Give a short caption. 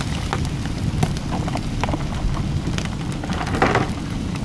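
Eggs frying with a steady sizzle in a frying pan over a wood fire, with sharp clicks and taps scattered throughout, some in quick pairs, as eggs are cracked and dropped into the pan.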